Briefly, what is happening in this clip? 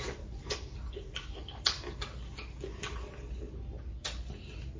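Close-up eating sounds from chewing seafood: a string of irregular sharp mouth clicks and smacks over a low hum.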